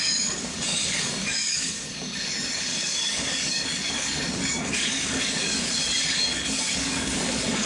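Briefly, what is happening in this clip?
SBB double-deck electric train running slowly past, its wheels squealing in several high tones.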